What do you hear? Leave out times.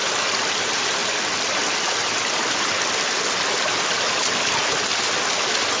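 Small forest brook spilling over a cascade between mossy boulders: a loud, steady rush of water close to the microphone.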